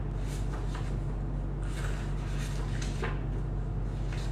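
Soft rustling and brushing of paper pages as a booklet is leafed through, a few faint strokes over a low steady hum.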